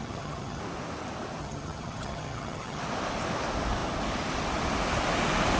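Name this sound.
ocean surf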